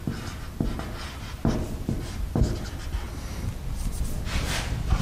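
Marker pen writing on a whiteboard: faint scratching strokes with a few light taps as the tip meets the board.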